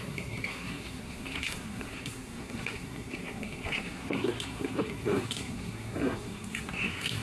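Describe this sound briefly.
Close-miked chewing of sushi rolls: many short, wet mouth clicks and smacks scattered throughout, over a faint steady hum.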